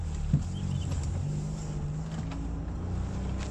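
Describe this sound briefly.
Lada Niva's engine running under load off-road, its revs rising and falling.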